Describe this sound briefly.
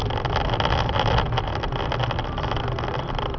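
Car driving, with steady engine and road rumble heard from inside the cabin and a few brief knocks.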